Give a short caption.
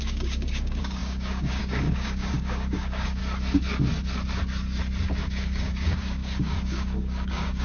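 A brush scrubbing the fiberglass bilge of a boat's battery compartment in quick, repeated back-and-forth strokes, over a steady low hum.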